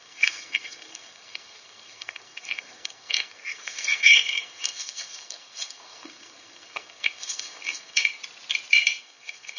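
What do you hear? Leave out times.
Irregular light metal clinks and rattles as the cylinder head of a 150cc go-kart engine is wiggled and pried loose off its studs.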